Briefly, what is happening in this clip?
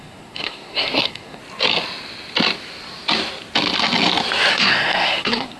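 Plastic Schleich toy horse figure moved by hand across a gritty arena floor: irregular taps and crunchy scuffs as its hooves are knocked and dragged through the footing.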